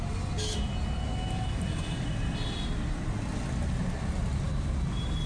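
Steady low rumble of street traffic, with two short rasps of PVC electrical tape being pulled off its roll, about half a second and two and a half seconds in, as wire joints are taped.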